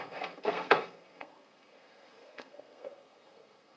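A knife sawing through a warm loaf of homemade white bread and its crust, with several rasping strokes in the first second, then quiet.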